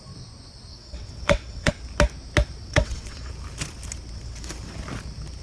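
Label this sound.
wood chopping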